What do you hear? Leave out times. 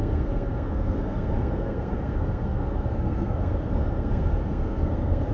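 Steady low rumble of tyre, engine and wind noise inside a car cruising at freeway speed.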